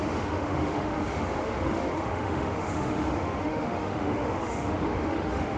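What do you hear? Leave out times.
MTR M-Train rolling along at speed, heard from inside the passenger car: a steady rumble of wheels on rail and traction equipment, with a constant low hum.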